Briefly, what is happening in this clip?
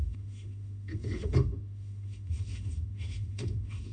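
Hex key turning and loosening small bolts on a 3D printer's hot-end cover: irregular clicks and scraping of metal tool on bolt, with the cover being handled.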